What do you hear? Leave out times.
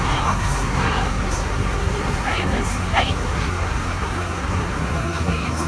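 1944 Federal articulated truck's engine running as the truck drives slowly, heard from inside the cab.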